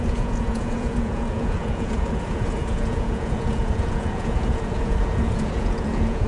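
Bicycle rolling along a paved trail: steady tyre rumble with a low, uneven rumble underneath and a faint steady hum.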